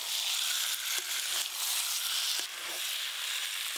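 Fried potato and pointed-gourd pieces sizzling steadily in oil and spice paste in a metal wok, the masala fried until its oil has separated, while a metal spatula stirs them with a few light scrapes and clicks.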